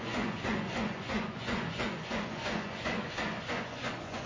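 Turbocharged Subaru Impreza WRX flat-four being cranked over by its starter slowly and rhythmically, about four compression beats a second, the sign of a dead battery.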